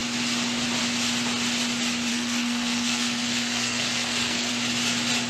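Electric garage door opener running steadily as it lowers a sectional overhead garage door, a constant motor hum over the noise of the moving door. The door is closing automatically on the opener's timer.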